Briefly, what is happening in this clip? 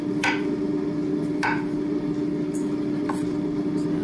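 Kitchen knife slicing button mushrooms on a wooden cutting board.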